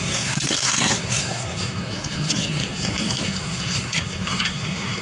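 Corrugated cardboard box being cut and torn open with a small knife: a burst of crackling and tearing about half a second in, then scattered rustles and clicks as the cardboard flaps and a paper slip are handled.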